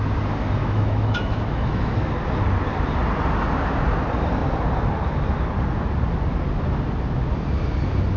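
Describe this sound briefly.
Steady city street ambience: a continuous low rumble of road traffic.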